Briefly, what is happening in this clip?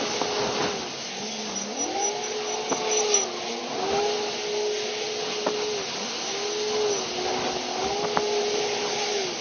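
Komatsu WA500 wheel loader working.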